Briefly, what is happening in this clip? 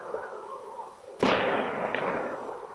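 Aerial fireworks bursting.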